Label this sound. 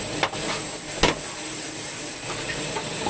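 band saw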